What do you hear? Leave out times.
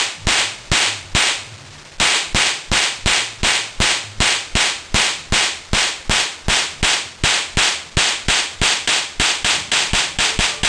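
High-voltage sparks from a home-built plasma spark plug circuit: the charged high-voltage capacitors dump across the spark gap and fire the plug, each discharge a sharp snap.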